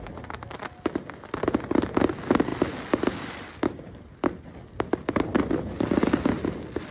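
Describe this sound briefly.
Fireworks display.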